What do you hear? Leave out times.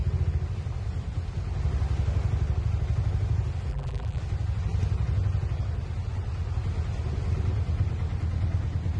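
Heavy rain and traffic wading through floodwater, an even hiss.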